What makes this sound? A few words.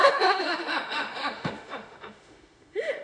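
laughter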